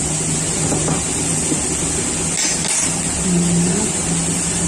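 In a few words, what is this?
cookware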